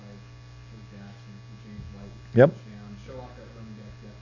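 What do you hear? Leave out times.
A steady low electrical hum under faint, distant speech.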